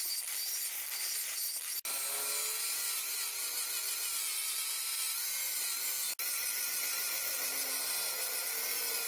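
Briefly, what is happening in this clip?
Electric angle grinders grinding and sanding a steel claw-hammer head: a steady high hiss with the motor's wavering whine, broken by three brief cuts.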